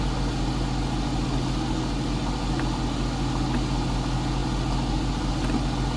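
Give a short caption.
Steady low hum of background room noise, several low tones held level under a faint hiss, with no sudden sounds.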